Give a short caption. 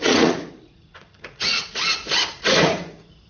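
Cordless impact driver driving short screws into a particleboard panel in short loud bursts, about a dozen in three groups.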